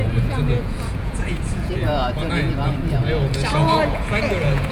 anti–nuclear power, in front of the Plaza, Broadcast sound and traffic noise, Sony PCM D50 + Soundman OKM II
6 September, ~21:00